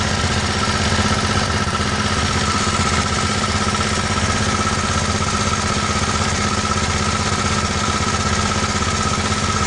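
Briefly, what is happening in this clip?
Small gasoline engine of a home-built 24-volt generator running steadily at about 2100 rpm, belt-driving the alternator.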